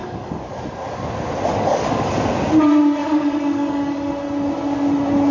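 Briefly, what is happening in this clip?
An Indian Railways WAP4 electric locomotive's horn sounds a series of blasts as the express approaches at nearly 100 km/h: two short ones.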